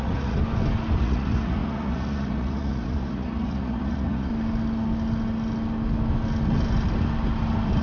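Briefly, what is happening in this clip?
Steady hum of idling diesel trucks and container-crane machinery, with occasional knocks and louder rough stretches.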